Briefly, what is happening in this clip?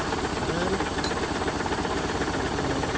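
Diesel engine of a truck tractor unit idling steadily.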